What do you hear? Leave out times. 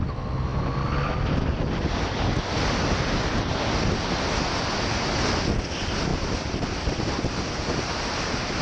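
Heavy wind rushing over a GoPro Session's microphone on a moving motorcycle, a Yamaha FZ-09, nearly burying the bike's engine.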